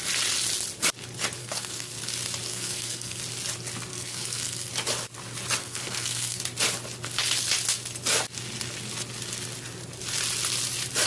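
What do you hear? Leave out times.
Slime being squeezed and stretched by hand, a dense crinkling crackle from a fluffy slime.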